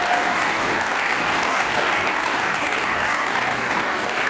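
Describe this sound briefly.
Audience applauding.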